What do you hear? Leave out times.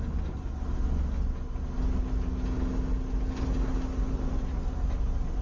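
Nissan D21 Hardbody drift truck driving at steady cruise, heard from inside its cab: engine drone over heavy road and wind rumble.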